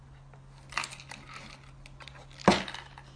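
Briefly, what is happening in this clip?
A small cardboard box rustling and knocking on a wooden desk as a cat noses and paws at it.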